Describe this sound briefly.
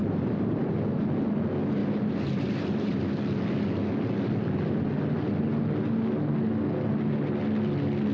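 Propeller-driven B-17 Flying Fortress bombers, their radial piston engines droning steadily through the whole stretch.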